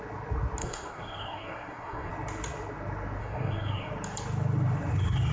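Computer mouse clicking sharply three times, about one click every second and three quarters, over a low hum that grows louder in the second half.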